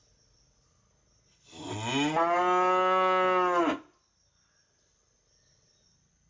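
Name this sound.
cow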